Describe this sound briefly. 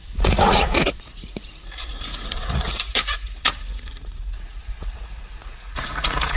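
Skateboard riding on pavement: wheels rolling over rough ground.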